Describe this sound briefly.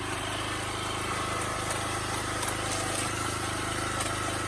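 Small petrol engine of an ISEKI walk-behind rice reaper-binder running steadily under load while it cuts and bundles standing rice.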